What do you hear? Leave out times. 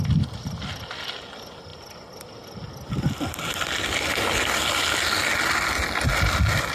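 Mountain bike riding over a dirt singletrack.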